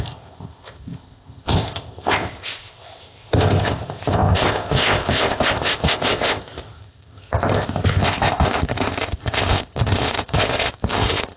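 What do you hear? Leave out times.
Rapid clicks, knocks and rattles of metal and plastic parts being worked by hand while stripping a car's rear wiring and trim, in runs broken by short pauses.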